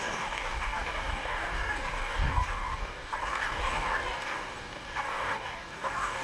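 The electric motor and gearbox of an RC Unimog U406 scale crawler whining in stretches of throttle, the pitch wavering as it crawls over wet rock, with short pauses between. Low wind rumble on the microphone, and a brief low thump about two seconds in.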